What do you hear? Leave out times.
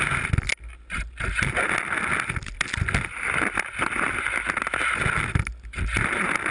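Skis running over snow, heard from a camera mounted on the ski tip: a continuous rough hiss and scrape with wind rush, starting as the skier pushes off.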